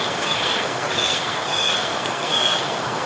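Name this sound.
bird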